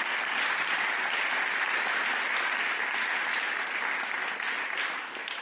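Audience applauding, many hands clapping at once, easing off near the end.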